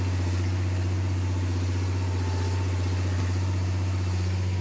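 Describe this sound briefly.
Lamborghini 1506 tractor's diesel engine running steadily under load while ploughing soft ground, heard from inside the cab.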